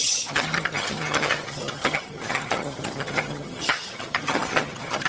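Stiga table hockey game in play: a rapid, irregular run of plastic clicks and rattles as the players are spun and slid on their rods and the puck is struck.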